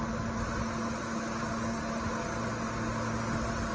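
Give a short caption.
New York City Subway L train running at the platform.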